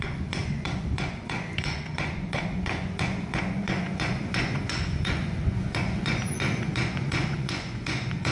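Rapid, even hammer taps on metal, about three or four a second, driving the end gland of a New Holland tractor's power steering cylinder inward, with a steady low hum underneath.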